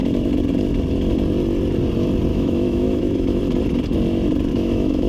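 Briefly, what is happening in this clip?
Loud two-stroke enduro motorcycle engine, a 2017 KTM 300 EXC, ridden up a rocky dirt trail. It revs up and down with the throttle.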